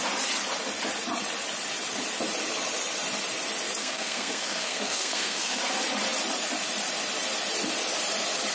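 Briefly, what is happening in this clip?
Chakli deep-frying in hot oil in an iron kadai.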